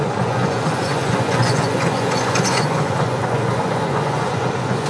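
Diesel engine of a CASE tracked excavator running with a steady low drone as the machine crawls along on its tracks, with a few faint clanks.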